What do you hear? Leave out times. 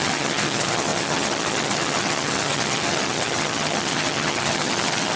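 Water of a multi-tiered waterfall cascading over stepped rock ledges, a steady rush of falling water.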